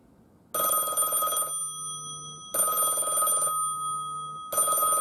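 Western Electric 2500 desk telephone's mechanical bell ringing in three bursts of about a second each, a second apart, for an incoming cell-phone call relayed through an X-Link Bluetooth gateway. The bell tone hangs on between the bursts.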